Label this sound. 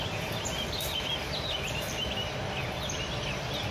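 birds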